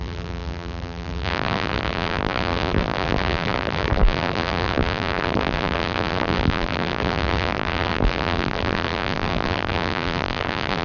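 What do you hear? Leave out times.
Hiss and crackle of an old recording's surface noise, with scattered sharp pops and clicks.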